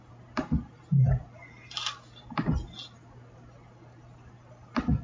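Computer mouse clicking, in quick pairs of sharp clicks three times, with a louder dull thump about a second in. A low steady hum runs underneath.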